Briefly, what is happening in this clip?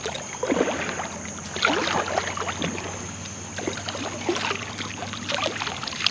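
A hooked fish splashing at the water's surface in the shallows as it is played in close to the bank, a series of irregular splashes.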